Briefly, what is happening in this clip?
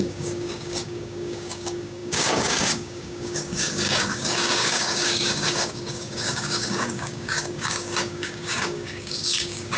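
Foam sponge being plucked and torn by hand off a scouring pad: irregular soft tearing and crackling in short bursts.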